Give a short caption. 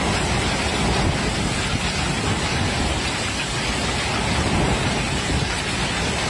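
Heavy storm rain driven by strong wind: a steady, loud rush with no breaks.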